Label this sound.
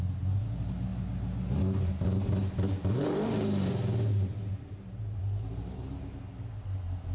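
car engine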